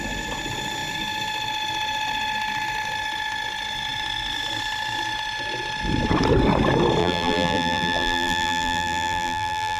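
Scuba regulator exhaling underwater: a crackling burst of exhaust bubbles about six seconds in, and a shorter one at the very start. Under it runs a steady high whine with several overtones.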